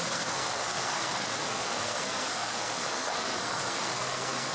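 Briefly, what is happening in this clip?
The Soča river's flowing water, a steady, even rushing hiss.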